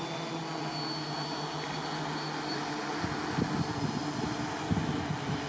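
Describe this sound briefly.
Multirotor drone's electric motors and propellers running as it flies and comes in to land: a steady hum with a faint wavering whine, with wind noise over it.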